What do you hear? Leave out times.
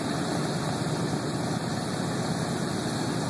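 Boeing B-17 Flying Fortress's Wright R-1820 Cyclone radial engines idling, a steady, unchanging engine noise with no rise or fall in speed.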